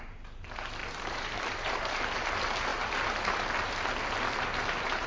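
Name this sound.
applause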